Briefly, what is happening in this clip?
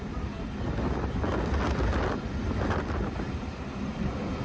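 Wind buffeting the microphone in uneven gusts over the steady rumble of a car driving at speed.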